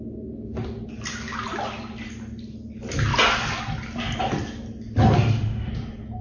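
Bath water sloshing and splashing in a handful of surges, the loudest about three seconds in and again near the end, over a steady low hum.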